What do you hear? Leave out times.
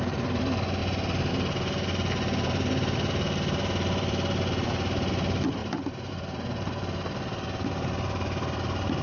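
A small engine idling steadily on a fishing boat.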